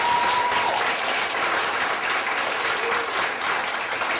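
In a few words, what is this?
audience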